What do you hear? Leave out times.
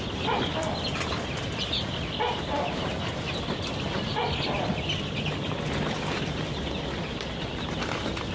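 A large flock of young chicks peeping all together, a dense and steady high chirping.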